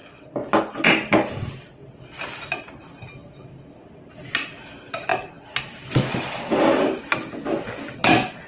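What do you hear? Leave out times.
Metal knife and serving utensil clinking and scraping against a ceramic plate as pieces of teriyaki chicken are lifted off it. There are irregular sharp clanks.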